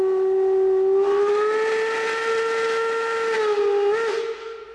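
Steam whistle of the class 01 Pacific locomotive 01 202 blowing one long blast that steps up slightly in pitch about a second in, wavers near the end and cuts off about four and a half seconds in.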